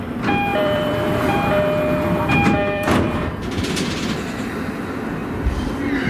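Commuter train door-closing chime: a high-low two-tone repeated three times, then the sliding doors shut with a thump about three seconds in. Near the end a whine from the electric drive sets in as the train starts to pull away.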